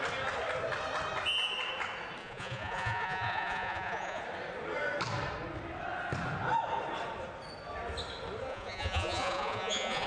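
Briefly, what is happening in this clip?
Indoor volleyball play echoing in a gymnasium: players' shouts and calls, sharp hits of the ball being served, passed and spiked, and sneakers squeaking on the hardwood floor.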